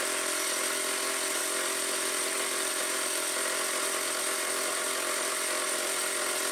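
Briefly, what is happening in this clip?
Vintage McCulloch 250 two-stroke chainsaw engine running steadily.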